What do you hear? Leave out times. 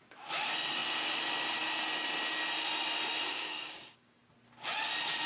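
Cordless drill boring through a wooden branch in two runs.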